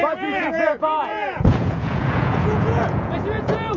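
A 155 mm M777 towed howitzer firing: one sharp blast about one and a half seconds in, followed by a long rolling rumble of echo.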